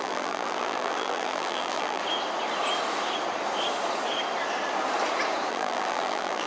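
Steady outdoor background noise, with faint short high chirps from about a second in and a few sharp high ticks near the end.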